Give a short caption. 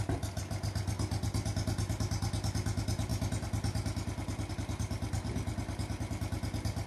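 Royal Enfield Classic's single-cylinder engine idling through a new muffler, a steady rapid beat of exhaust pulses.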